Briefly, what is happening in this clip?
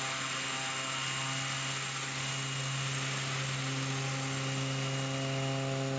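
Pilatus PC-6 Turbo Porter's PT6A turboprop engine running at low power with the propeller turning, a steady high whine above the engine hum.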